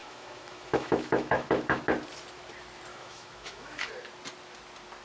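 Knuckles knocking on a front door: a quick run of about six sharp knocks, starting about half a second in, followed by a couple of faint clicks.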